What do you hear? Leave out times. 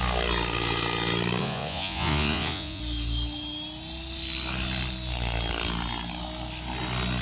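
Blade Fusion 700 electric RC helicopter in flight: rotor and motor noise that swells and fades as it swoops through manoeuvres.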